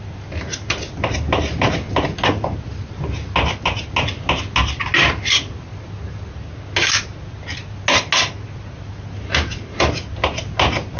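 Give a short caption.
Knife cutting soft cheese into strips on a metal baking tray: the blade makes irregular light clicks, taps and scrapes against the tray.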